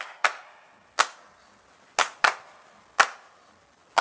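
Six sharp percussive hits, falling in a loose rhythm of pairs and singles about a second apart, each with a short echoing decay.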